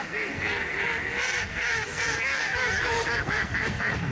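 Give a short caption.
A flock of waterfowl calling.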